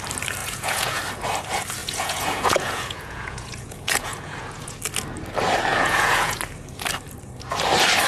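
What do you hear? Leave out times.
Hands squeezing, crumbling and stirring red dirt in a basin of muddy water: wet squelching and sloshing.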